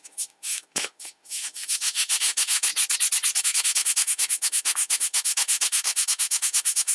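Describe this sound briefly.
Sandpaper rubbed quickly back and forth over a piece of Teflon, roughening its surface to make it superhydrophobic. The scratching comes in three bouts of rapid strokes.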